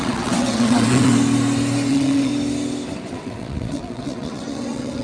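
A car passing close by on an open road: its engine hum and tyre noise swell to a peak about half a second in, then fade away.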